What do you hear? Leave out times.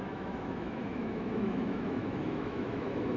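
A train running in a station.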